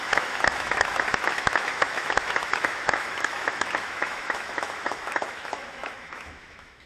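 Audience applauding, with loud, sharp claps from people close by over the wider clapping of the crowd. The applause dies away near the end.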